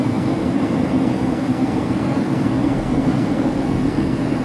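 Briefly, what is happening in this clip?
Steady cabin noise of a Boeing 767-300 airliner in flight on approach, heard from inside the cabin: an even, unchanging drone of engines and airflow with no sudden sounds.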